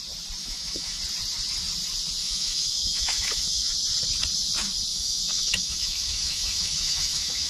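Steady, high-pitched insect chorus droning from the marsh vegetation, with a few faint ticks, the clearest about five and a half seconds in.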